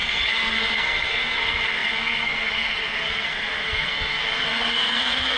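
Trenord double-deck electric train rolling along the platform, with a high steady whine over the running noise that swells near the end. A few low thumps from the wheels come in the second half.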